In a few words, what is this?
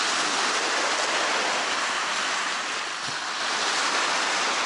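waves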